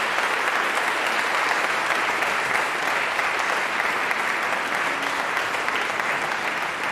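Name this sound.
audience applause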